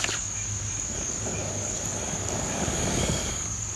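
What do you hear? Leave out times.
Crickets chirring in a steady high trill, with sharp crackles and pops from a small wood and pine-needle fire burning in a steel fire basket.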